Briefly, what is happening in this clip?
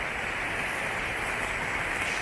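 Steady rain falling on wet paving, an even hiss throughout.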